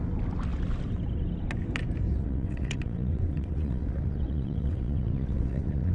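Tilapia being landed at the water's edge: a few brief sharp splashing sounds about one and a half and two and a half seconds in, over a steady low rumble.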